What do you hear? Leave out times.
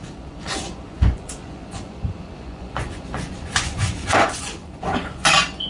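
Kitchen knife chopping a red onion on a wooden cutting board: irregular sharp knocks of the blade striking the board.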